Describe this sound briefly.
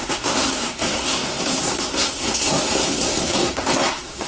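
Box cutter slitting the packing tape on a cardboard box, a run of scratchy cutting and scraping, with cardboard rustling and several knocks and clicks as the box is handled and set down.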